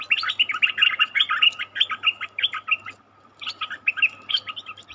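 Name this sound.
bulbul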